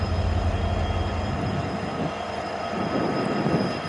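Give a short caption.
Union Pacific diesel locomotive passing on a track beyond parked coal cars.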